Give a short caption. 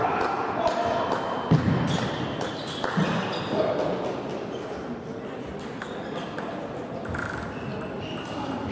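Table tennis ball clicking off the paddles and bouncing on the table in a large, echoing hall, over a steady run of people's voices.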